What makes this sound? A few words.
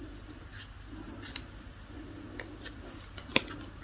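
scissors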